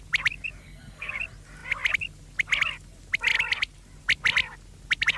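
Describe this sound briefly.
Game bird calling: short notes repeated in quick succession, in bouts with brief pauses, as in a call recording played to lure quail or francolin.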